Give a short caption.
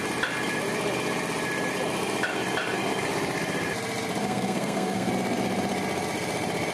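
A pneumatic tool runs loud and steady.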